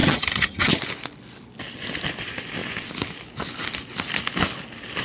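Plastic bubble wrap crinkling and crackling as it is handled and pulled off a small boxed toy. There are two loud rustles in the first second, then softer scattered crackles.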